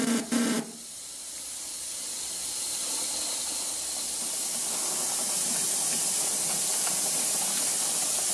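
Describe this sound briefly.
Coal-fired Gauge 1 live-steam model locomotive hissing steadily with steam.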